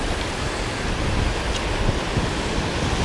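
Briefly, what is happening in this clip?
Waves breaking on a beach, with wind buffeting the microphone in gusts.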